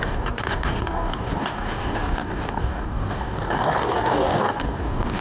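Footsteps and handling noise from a handheld camcorder carried by someone walking on paving: scattered sharp clicks and knocks, with a denser, noisier stretch about three and a half seconds in.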